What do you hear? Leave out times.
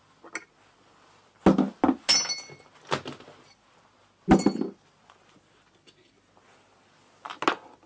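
Small metal engine parts, bolts and washers, clinking and knocking as they are handled and set down on a workbench.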